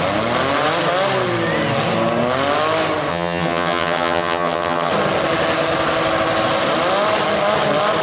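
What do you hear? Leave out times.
Several demolition derby car engines revving hard, their pitch rising and falling over and over as the cars ram and shove each other on the dirt.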